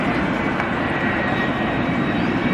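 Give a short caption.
Airbus A320-200 jet airliner flying past low on approach with its gear down.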